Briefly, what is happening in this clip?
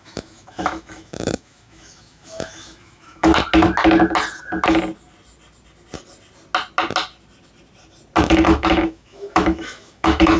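Chalk tapping and scratching on a chalkboard as words are written, in several short bursts with pauses between.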